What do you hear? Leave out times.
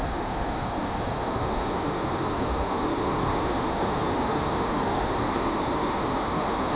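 Steady rush of water spilling over a low concrete weir and down its steps, with a high insect drone over it.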